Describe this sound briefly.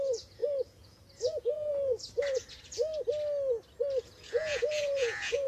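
Birds calling: one bird repeats a low, cooing call in a long series of arched notes while smaller birds chirp at a higher pitch.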